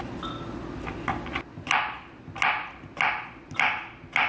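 Chef's knife chopping a cucumber on a wooden cutting board: after a short pause, five sharp, evenly spaced knife strikes on the board, about one every half second, starting about two seconds in.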